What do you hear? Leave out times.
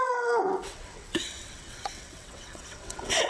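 Walker hound giving one of its first howls.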